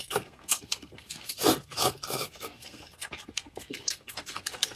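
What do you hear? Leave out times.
Close-miked eating sounds: a steady run of short wet mouth smacks and chewing, with noodles being slurped.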